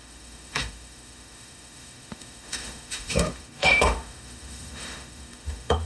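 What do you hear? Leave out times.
A chef's knife and a wooden cutting board: irregular sharp knocks as the blade comes down on the board, with short scraping and crunching as it cuts through the baked pastry crust of a blueberry galette.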